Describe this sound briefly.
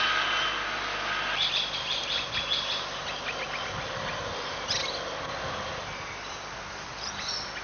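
Small birds chirping in short, scattered calls over a faint outdoor background.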